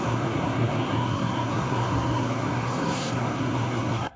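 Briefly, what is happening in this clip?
Shop machine tools working an aluminium part, in edited pieces.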